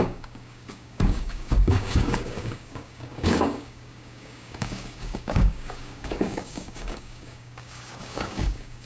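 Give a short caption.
Handling noise from unboxing: packaging and drone accessories being rustled, moved and set down, with scattered knocks and clicks.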